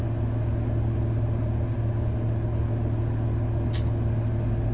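Car engine idling steadily with an even hum, the car standing still. There is a single brief click about four seconds in.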